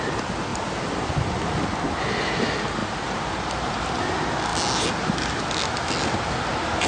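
A plastic cable tie being pulled tight around the pedal-sensor cable at the bike's bottom bracket: a short burst of ratcheting clicks about four seconds in, and one more click near the end. A steady low rumble lies under it.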